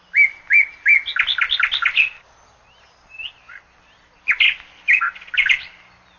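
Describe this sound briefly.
A small songbird singing.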